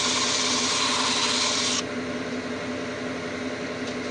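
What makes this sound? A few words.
wood lathe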